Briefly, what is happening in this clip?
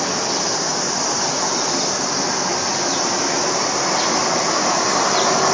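Distant, steady roar of a climbing Embraer regional jet's twin turbofan engines after takeoff.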